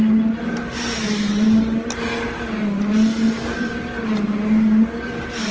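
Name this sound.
breathing apparatus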